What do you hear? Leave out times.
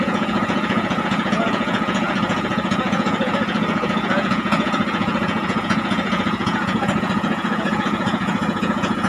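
An engine running steadily, an even drone that holds the same speed throughout.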